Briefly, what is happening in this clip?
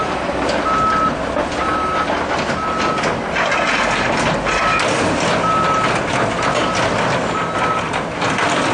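Diesel engines of a tractor and a Manitou telehandler running hard on a silage clamp, the engine note rising and falling.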